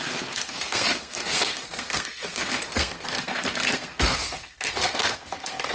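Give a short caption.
Plastic zip-top bag crinkling and rustling as chicken legs are shaken and worked around in breadcrumbs inside it.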